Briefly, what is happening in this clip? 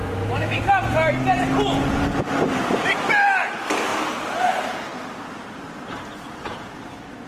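A car's engine hum and road noise heard from inside the moving car.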